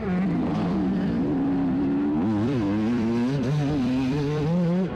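Yamaha YZ250 single-cylinder two-stroke motocross engine revving hard under load, its pitch rising and falling with the throttle. A few quick throttle blips come about halfway, then a long climb in pitch that is cut off near the end.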